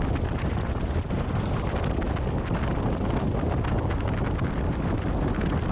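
Light propeller airplane's engine and propeller running steadily, heard close up from outside the aircraft, with wind buffeting the microphone.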